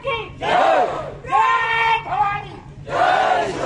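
Call-and-response slogan chanting: a single woman's voice calls out a slogan and a crowd of cadets shouts the reply together. The group shout comes about a second in and again near the end, with the lone call between.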